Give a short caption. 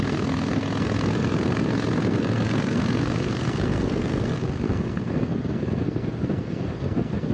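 A 2007 Harley-Davidson Dyna Super Glide Custom's 1584 cc V-twin, through a Vance & Hines aftermarket exhaust, runs steadily at road speed, heard from the rider's seat. Three spells of added hiss come and go.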